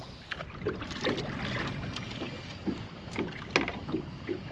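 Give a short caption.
Small waves lapping against a boat's hull.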